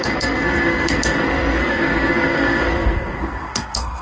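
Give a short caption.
Computer mouse clicking: a few single clicks.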